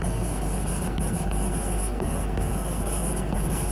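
Chalk writing on a chalkboard: soft scratching strokes with a few sharp taps as the chalk strikes the board.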